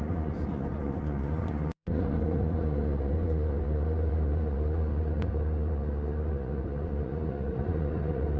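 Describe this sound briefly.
Steady jet airliner cabin noise at cruise: engine and airflow roar with a strong deep drone.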